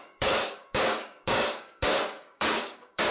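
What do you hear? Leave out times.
Hand hammer striking a 1.5 mm 30KhGSA steel plate on a steel block, shaping a curved helmet piece.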